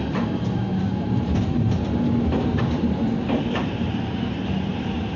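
Indian Railways LHB passenger coaches rolling past with a steady rumble, their wheels clicking sharply and irregularly over rail joints. A faint hiss joins in about halfway through.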